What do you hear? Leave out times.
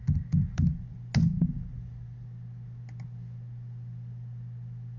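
Computer keyboard keystrokes and mouse clicks.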